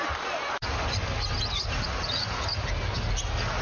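Basketball arena sound during live NBA play: a basketball bouncing on the hardwood among short high squeaks and crowd murmur. Broken by a sudden brief dropout about a second in, where the footage cuts.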